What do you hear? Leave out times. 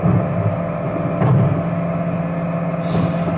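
Volvo refuse collection truck with a Farid body running steadily with a low hum. A few knocks from wheelie bins being handled sound over it.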